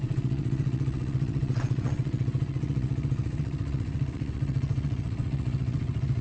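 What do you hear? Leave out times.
A 2014 Yamaha YZF-R125's single-cylinder four-stroke engine idling steadily through an aftermarket Blackwidow exhaust with its baffle fitted.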